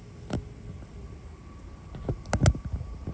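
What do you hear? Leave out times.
Irregular sharp clicks and knocks, about a dozen, from gear being handled aboard a small fishing boat.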